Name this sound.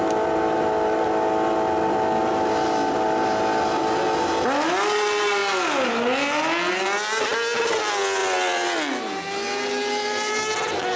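motorcycle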